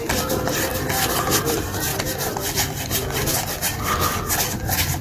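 Pokémon trading cards being thumbed off one stack and slid onto another in the hands: a quick, irregular run of soft card-on-card slides and flicks.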